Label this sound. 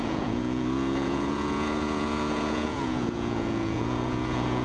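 motorcycle engine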